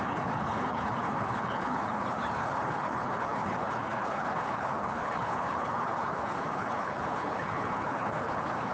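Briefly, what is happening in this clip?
Steady wind noise.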